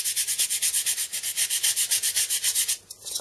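A bare palm rubbing fast back and forth over the edge of a block of crumbly insulation foam, sanding the edge round by hand: an even, scratchy hiss of about eight strokes a second that stops a little before the end.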